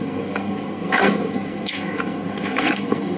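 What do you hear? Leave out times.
A few sharp clicks and taps as a soldering iron and small tools work on a laptop motherboard.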